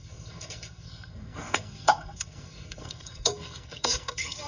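A metal spoon stirring soup in an aluminium pot, knocking and scraping against the pot's side with several sharp clinks at irregular intervals.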